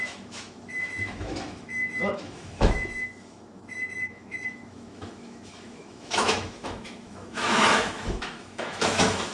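Electric oven's timer beeping in short high tones, stopping about four and a half seconds in, with a sharp thump about two and a half seconds in. Then the oven door is opened and a metal baking sheet is slid out off the rack.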